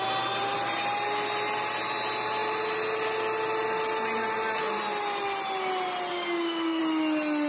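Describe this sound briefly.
WonderMill electric grain mill running as it grinds wheat berries into flour.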